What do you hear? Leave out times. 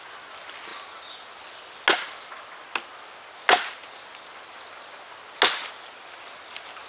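Down Under Outback Bowie knife, a heavy 11-inch 440C blade, chopping into a small log.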